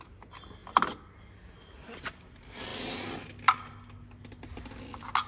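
Handling noises from unplugging and removing a service tool: four sharp clicks spread out, with a short rubbing scrape about two and a half seconds in.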